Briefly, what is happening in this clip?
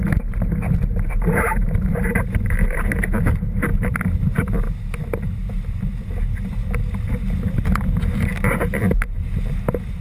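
Windsurf board skimming fast over choppy water: rushing and slapping water and spray under the hull, with heavy wind rumble on the microphone throughout and irregular gusts and knocks.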